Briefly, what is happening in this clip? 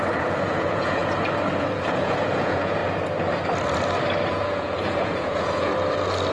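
Tracked excavator and skid-steer loader working a pile of rubble: diesel engines running under a steady whine, with rattling and a few sharper clanks of the steel bucket against broken stone.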